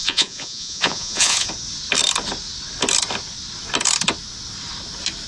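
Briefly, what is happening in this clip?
Socket ratchet clicking in short, irregular strokes, about a dozen of them, as the nuts on a front strut's top mount are run down and tightened.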